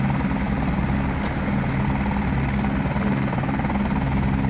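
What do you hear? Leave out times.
Helicopter running on the ground with its rotor turning: a loud, steady low throbbing beat that does not change.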